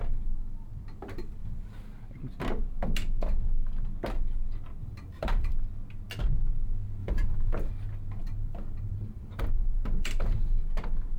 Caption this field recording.
de trap op, tussenverdieping en dan boven onder de kap, taking the little stairs to go up under the roof of the windmill